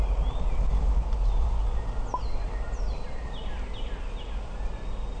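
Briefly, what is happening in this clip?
Songbirds chirping in the woods.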